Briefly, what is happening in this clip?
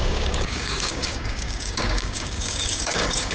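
A bunch of keys jangling and clinking as a key is worked in the padlock of a metal gate, with several sharp metallic clicks and clanks.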